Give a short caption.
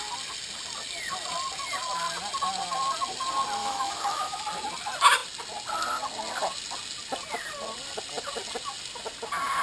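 Flock of Brahma chickens clucking steadily.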